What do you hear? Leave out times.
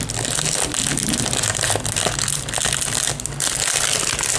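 Clear plastic packaging crinkling and rustling as it is handled: the plastic sleeve of a diamond-painting canvas and small plastic bags of diamond drills.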